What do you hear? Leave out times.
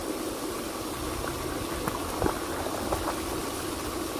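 Steady splashing hiss of a lake's spray fountain.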